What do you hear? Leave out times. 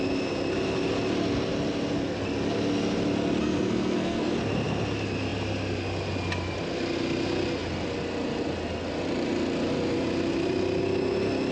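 Adventure motorcycle's twin-cylinder engine running under way.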